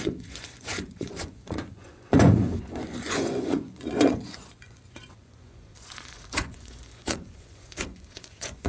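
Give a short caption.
Hands kneading, squeezing and stretching a large mass of glossy slime mixed with foam beads and sprinkles: sticky crackling and clicking.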